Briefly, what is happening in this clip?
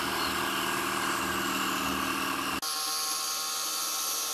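Jigsaw running in about six stretches that stop and start abruptly, the first the longest, trimming the edge of an HVAC return vent down to fit.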